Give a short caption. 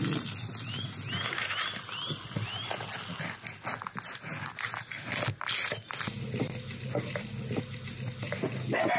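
Vegetable slices sizzling on a hot stone slab over a wood fire, a steady hiss.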